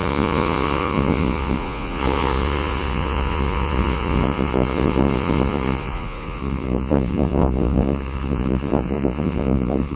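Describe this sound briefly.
Tractor diesel engines running under load while towing a stuck combine harvester out.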